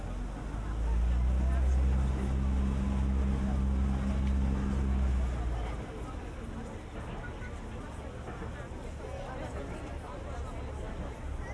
Klaipėda, Lithuania, on a ferry
On a passengers ferry from Klaipeda to Smiltyne. Sennheiser Ambeo headset recording.